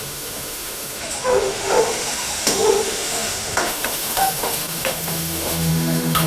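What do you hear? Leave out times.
Duck meat sizzling steadily in a hot wok.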